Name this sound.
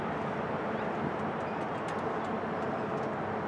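traffic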